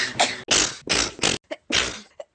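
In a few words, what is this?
sneeze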